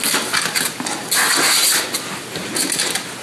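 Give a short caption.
Puppies scuffling and wrestling on a fabric mat: faint, irregular scratching and scuffing of paws and claws, with scattered soft clicks and taps.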